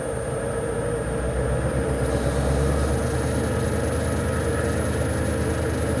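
Metal lathe running, motor and spindle humming steadily, growing a little louder about two seconds in.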